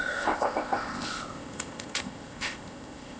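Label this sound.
rooster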